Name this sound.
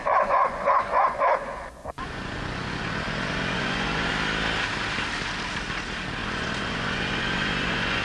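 dog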